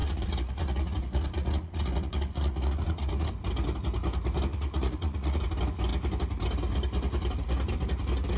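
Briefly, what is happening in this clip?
Car engine running with a heavy low rumble.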